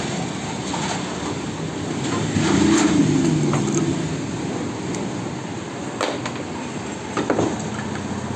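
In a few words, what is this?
tool knocks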